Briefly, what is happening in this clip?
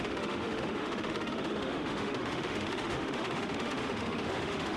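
Helicopter hovering over a ship's deck: a loud, steady roar of rotor and engine, with the downwash buffeting the microphone.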